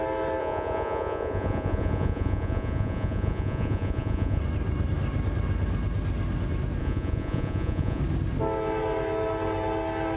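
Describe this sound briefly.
Horn of a CSX freight train's leading GE diesel locomotive sounding the grade-crossing signal: long, long, short, long, each blast a chord of several notes. A steady low rumble from the approaching locomotives runs beneath it.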